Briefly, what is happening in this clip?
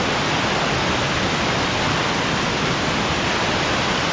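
Mountain river rushing over rock cascades at a waterfall: a steady, loud, even roar of white water.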